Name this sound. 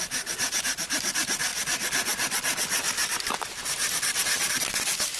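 hand saw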